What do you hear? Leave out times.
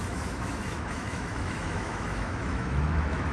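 City street traffic noise.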